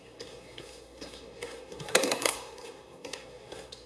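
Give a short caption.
American bully dog gnawing a large raw turkey leg: wet chewing and tearing with scattered clicks and knocks as the leg shifts on the tile floor.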